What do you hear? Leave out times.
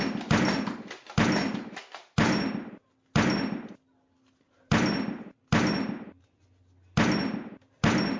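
Toy blaster shots.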